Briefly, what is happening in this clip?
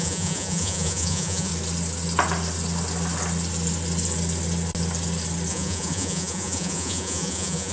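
Tomato, herbs and spices frying in hot oil in a pot, sizzling while a wooden spoon stirs them, the spoon clicking against the pot now and then.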